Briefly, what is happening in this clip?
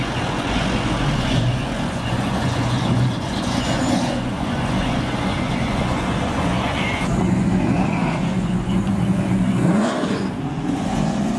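V8 engines of classic Chevrolet muscle cars rumbling as they pull slowly away one after another.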